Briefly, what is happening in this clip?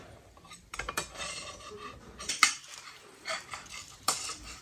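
Metal kitchen utensils clinking and scraping: a metal spoon in a stainless-steel pot and a table knife spreading chocolate glaze over a cake on a plate. The clinks are irregular and sharp.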